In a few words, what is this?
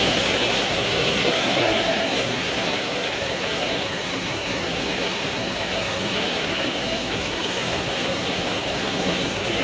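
wind noise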